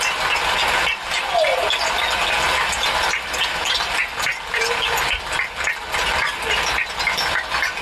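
Badminton play: sharp, irregular racket hits on the shuttlecock and brief shoe squeaks on the court floor, over a faint hall crowd noise.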